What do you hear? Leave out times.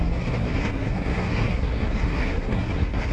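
Passenger train running at speed, heard from aboard, with wind buffeting the microphone: a steady loud rush.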